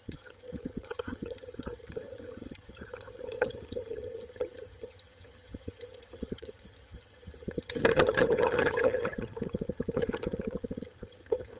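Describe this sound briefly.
Underwater sound heard through a diving camera's housing: irregular clicks and knocks from the speargun, shaft and line being handled, over a steady watery background.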